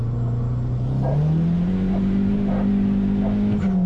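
Turbocharged Dodge Neon SRT-4 engine accelerating, heard from inside the cabin: its pitch rises over about a second, then holds high, with a brief dip near the end.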